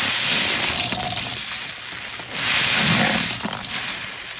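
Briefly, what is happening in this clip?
Rubber-gloved hands squeezing a sponge full of dry, crackly dish-soap foam, a squishing crackle with each squeeze.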